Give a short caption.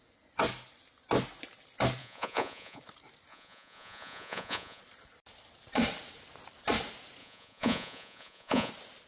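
Wood being chopped with a blade.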